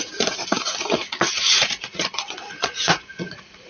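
Paper handling at a desk: pages and a pocket of a ring-bound savings planner being moved and flipped, with cash slid in. Scattered rustles and light clicks, with a sharper click about three seconds in.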